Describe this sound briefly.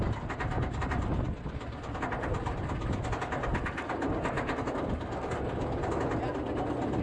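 Roller coaster train being hauled up a chain lift hill: a steady, rapid clatter of the lift chain and anti-rollback ratchet.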